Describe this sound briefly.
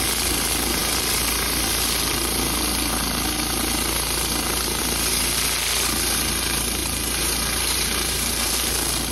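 Pressure-washer rotary surface cleaner spraying roof tiles: a steady hiss of high-pressure water jets over a constant machine drone as the cleaner is worked across the tiles, stripping moss.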